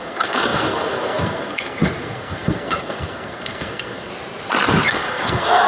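Badminton rally: sharp cracks of rackets hitting the shuttlecock every second or two, the hardest hit about three-quarters of the way through, with a brief squeak in between. Near the end the arena crowd starts to cheer and clap as the rally finishes.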